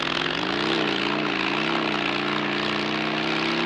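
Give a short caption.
Motorcycle engine running and repeatedly revving up and easing off as the bike is ridden over rough ground.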